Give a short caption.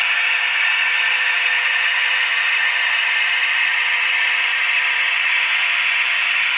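Model trains running on the layout's track: a steady mechanical whir and rattle with a constant hum, unchanged throughout.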